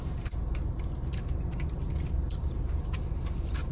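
Eating sounds: small wet chewing clicks and a plastic fork working in a foam takeout box, over a steady low hum inside a car.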